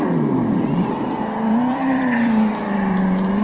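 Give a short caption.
Electric motor and gear whine of a Traxxas TRX-4 RC rock crawler, rising and falling in pitch over and over as the throttle is worked to crawl over rocks and roots.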